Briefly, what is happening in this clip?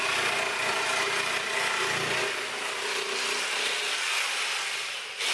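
Electric jigsaw running with a steady whine, cutting a circle through plywood on a pivoting circle-cutting jig.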